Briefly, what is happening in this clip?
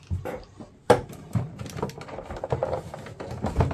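Plastic clicks, knocks and scraping as the case and parts of a Sharp GF-9494 boombox are handled and taken apart by hand.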